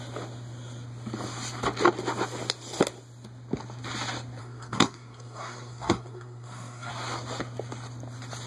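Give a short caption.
Close handling noise: scattered rustles, clicks and light knocks as a drawn-on white piece of cloth or paper is moved about, over a steady low hum.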